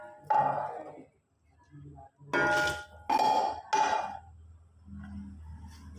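A metal utensil knocks against the rim of an aluminium rice-cooker pot four times as beef rendang is scraped off into it. Each knock is a sharp clank that rings on briefly.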